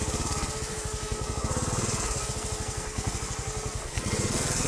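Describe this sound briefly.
Trials motorcycle engine running as the bike is ridden down a rough trail.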